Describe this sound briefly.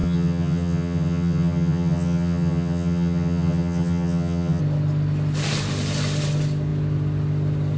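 Hansa C3e electric wood chipper running empty with a steady hum.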